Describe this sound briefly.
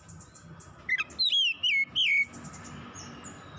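Oriental magpie-robin (kacer) singing.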